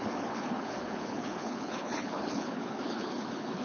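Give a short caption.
Steady outdoor background noise.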